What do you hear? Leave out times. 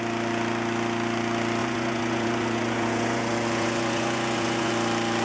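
Petrol-engined balloon inflator fan running steadily at speed, blowing cold air into a hot-air balloon envelope.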